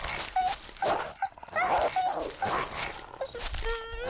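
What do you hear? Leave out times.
A dog whining and yelping: several short cries that glide up or down in pitch.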